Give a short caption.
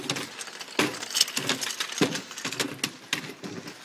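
Kick scooters rattling along a street and clacking on a plastic ramp.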